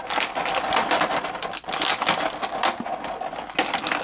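A thin clear plastic bag crinkling as hands pull it open and rummage in it: a dense, irregular run of sharp crackles and clicks.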